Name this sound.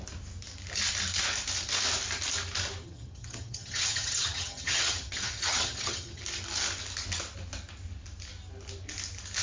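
card pack wrapper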